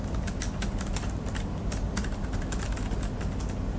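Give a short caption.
Typing on a keyboard.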